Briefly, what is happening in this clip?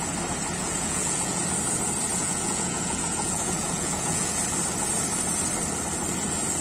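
John Deere combine harvester running steadily while threshing cut soybean plants fed in through its reel header: a continuous engine and machinery drone with a constant high-pitched whine over it.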